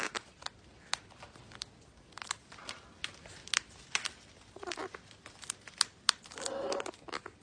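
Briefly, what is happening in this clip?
Male gang-gang cockatoo cracking and chewing gumnuts with its beak: a long run of sharp, irregular clicks and crunches, broken by a few brief soft sounds from the bird.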